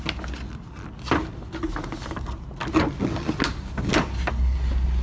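A glossy paper poster being unrolled and handled, the stiff sheet giving a handful of sharp crackles and snaps.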